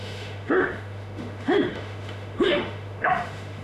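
A man barking like a dog: five short barks, roughly one a second, each dropping in pitch.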